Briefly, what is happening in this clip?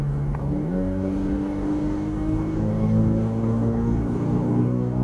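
Turbocharged 2.7-litre 3RZ-FE four-cylinder in a Toyota 4Runner, heard from inside the cabin, accelerating from a rolling start.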